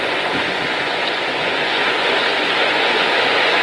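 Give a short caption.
Steady rushing of wind over choppy sea with waves.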